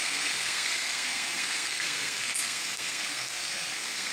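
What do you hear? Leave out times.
A steady hiss with no clear source.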